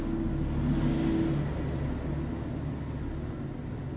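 A low mechanical drone with a steady hum in it, swelling slightly about a second in and then easing off.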